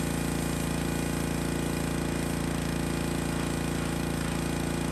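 Pressure washer running steadily with its motor and pump, the wand spraying a jet of water onto the corn picker's metal snouts.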